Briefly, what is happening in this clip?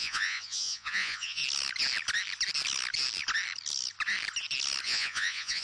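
Swiftlets' outdoor flock-calling chatter: a dense, fast stream of high twittering calls, the kind of recording played to lure swiftlets to a nesting house.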